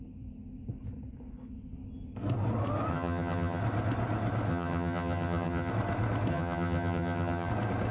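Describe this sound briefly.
Frister Rossmann Cub 3 electric sewing machine stitching a zigzag seam through fabric, in two runs.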